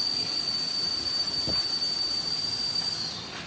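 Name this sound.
wrapping machine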